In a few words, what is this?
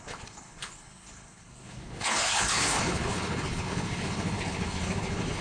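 small engine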